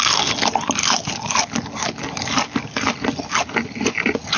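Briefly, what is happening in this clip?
Close-miked biting and chewing of McDonald's Chicken McNuggets: the crisp fried batter crunches and moist chewing clicks keep on throughout.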